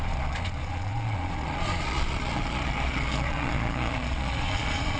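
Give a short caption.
1985 Porsche 911's air-cooled flat-six engine at racing speed, heard from inside the car, its pitch climbing and dropping several times as it works up through the revs and lifts for corners, over a steady rush of road and wind noise.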